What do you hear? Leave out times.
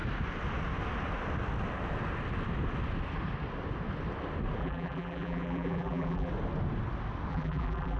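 Wind buffeting the microphone of a camera moving along on a bicycle.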